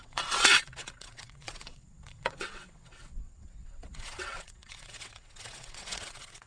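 Plastic food bags crinkling and rustling in a run of separate handlings, the loudest about half a second in, as packed food including a zip-lock bag of dry spaghetti is taken out of an aluminium mess tin. Light clicks and clinks of the tin and its lid come in between.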